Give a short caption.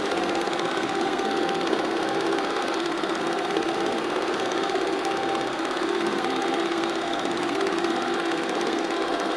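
Film projector running, a steady mechanical sound with a constant hum that does not change across the cuts in the footage.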